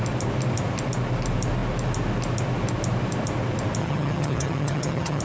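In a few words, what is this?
ticking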